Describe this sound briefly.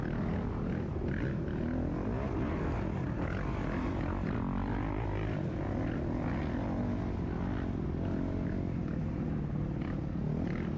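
250cc off-road racing dirt bike engine running hard under load, heard close up from a camera on the bike or rider, its pitch wavering up and down as the throttle is worked, with a few brief knocks.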